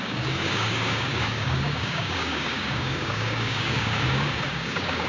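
Stand-up jet ski engine running near idle, a low hum that wavers slightly in pitch, over the wash of surf and wind noise on the microphone.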